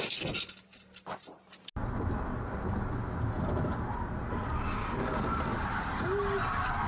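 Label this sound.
car tyres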